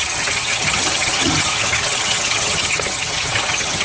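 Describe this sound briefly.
Masala-marinated fish steaks sizzling steadily in hot oil over medium heat, with a few clicks of a metal slotted spoon against the pan as the pieces are turned.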